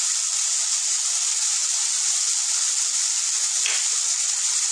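Chopped onion, tomato, carrot and beans sizzling steadily in hot oil in a nonstick kadai.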